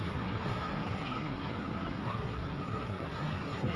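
Steady construction-site machinery noise with a faint steady whine running through it, and a short knock near the end.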